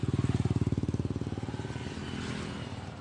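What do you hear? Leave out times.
Motorcycle engine passing close by.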